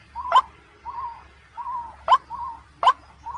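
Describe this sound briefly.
White-breasted waterhen (ruak-ruak) calls.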